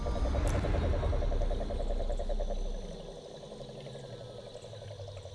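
Cane toad calling: a continuous, rapidly pulsing low trill. A low rumble sounds underneath for the first half and fades about two and a half seconds in.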